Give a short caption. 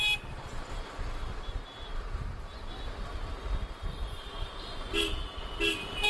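City road traffic heard from a moving two-wheeler: a steady rumble of engines and wind on the microphone, with vehicle horns honking repeatedly.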